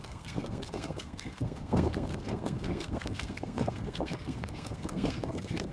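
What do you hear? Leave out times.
Footsteps on a dry, leaf-littered dirt forest trail, sped up fourfold into a rapid, uneven patter of steps and rustles.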